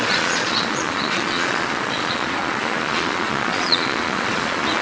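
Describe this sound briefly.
Outdoor ambience.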